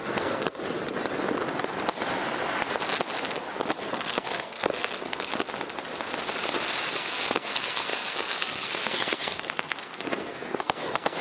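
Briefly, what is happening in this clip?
Fireworks going off without pause: a dense stream of bangs and crackling firecrackers, with aerial shells bursting overhead.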